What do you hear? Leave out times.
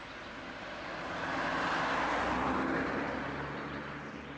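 A car passing by on the road.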